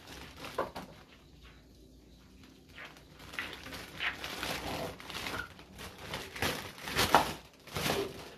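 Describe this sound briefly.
Crinkling of a clear plastic bag with clicks and knocks of a plastic toy excavator truck being unwrapped and handled.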